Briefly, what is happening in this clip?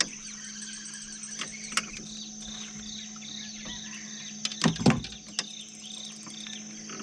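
Outdoor ambience of birds calling and a steady insect drone.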